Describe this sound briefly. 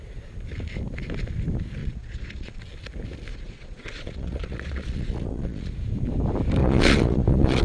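Footsteps in crampons crunching into firm snow, with sharp clicks now and then, over a low rumble of wind on the microphone.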